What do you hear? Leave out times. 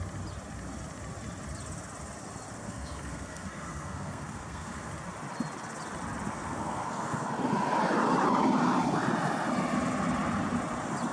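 Road traffic passing close by, cars and a truck, over the engine of a diesel freight locomotive approaching slowly.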